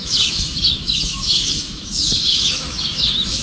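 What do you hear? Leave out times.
A chorus of small birds chirping constantly, with a dove cooing over and over in a low voice.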